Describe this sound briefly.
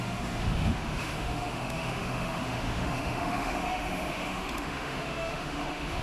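Several cadet racing karts' small two-stroke engines running at racing speed, their pitches wavering up and down as they rev through the corners.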